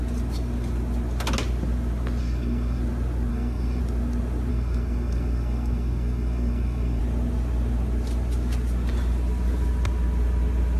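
Whirlpool side-by-side refrigerator running with a steady low hum, and a single sharp click about a second in.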